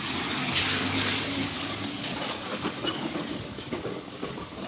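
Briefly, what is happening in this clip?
A large vehicle passes by.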